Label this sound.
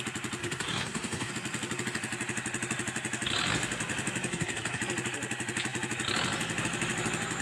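vehicle engine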